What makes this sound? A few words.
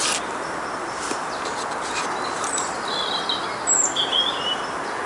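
plastic packet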